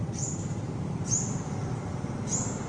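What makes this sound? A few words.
animal call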